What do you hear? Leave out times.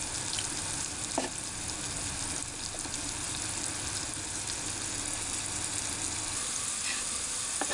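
Tiny batch of potato strips deep-frying in hot oil in a miniature ceramic pan, sizzling and crackling.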